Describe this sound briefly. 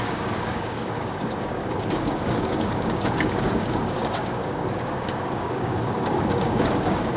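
Car driving slowly over a rough dirt and gravel road, heard from inside the cabin: steady engine and tyre noise with scattered sharp clicks and knocks. Birds call outside.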